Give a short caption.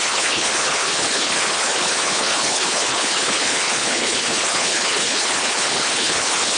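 Steady, even hiss of an FM receiver with its squelch open and no signal on the channel: a software-defined radio tuned to a 10-metre FM repeater frequency near 29.52 MHz, playing raw FM noise between transmissions.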